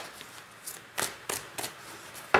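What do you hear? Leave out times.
Tarot deck being shuffled by hand, overhand.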